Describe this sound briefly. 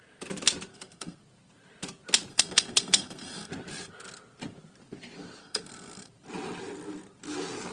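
Royal 10 manual typewriter's carriage stepping along under its newly fitted drawband and mainspring.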